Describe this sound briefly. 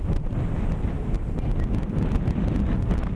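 Wind buffeting the microphone: a loud, steady low rumble with crackling.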